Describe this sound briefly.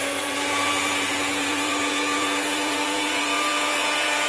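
Miyako electric blender running steadily with its small grinder jar, chopping shallots, garlic and chilies into a spice paste.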